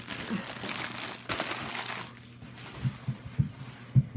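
Clear plastic wrapping crinkling as it is handled for about two seconds, then a few short, soft knocks.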